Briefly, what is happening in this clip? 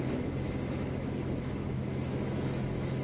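Engine of a KiHa 47 diesel railcar running steadily under way, heard inside the passenger car, over the rumble of wheels on rail with a few faint clicks.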